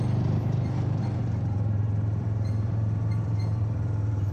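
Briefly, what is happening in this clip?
Vehicle engine running at a steady speed, a deep unchanging drone.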